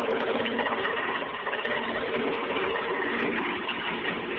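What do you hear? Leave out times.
Wood lathe running while a hand-held turning tool cuts a spinning wooden spindle.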